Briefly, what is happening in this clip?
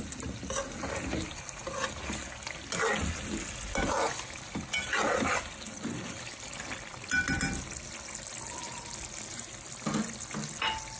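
Chicken karahi sizzling in hot oil in an aluminium pot, with repeated short scrapes and knocks of a spoon against the pot as the pieces are stirred and dished out.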